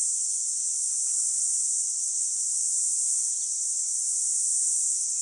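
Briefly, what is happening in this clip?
Steady high-pitched drone of an insect chorus in the bush.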